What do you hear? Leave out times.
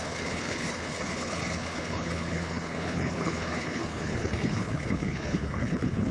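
The International six-cylinder turbo diesel engine of a 1982 International I-5288 tractor running at a steady idle.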